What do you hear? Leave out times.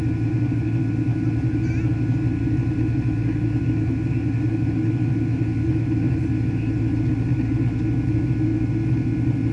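Cabin noise inside a Boeing 767-300 twinjet in its climb after takeoff: a steady, low rumble of engines and rushing air, with a few faint steady tones above it.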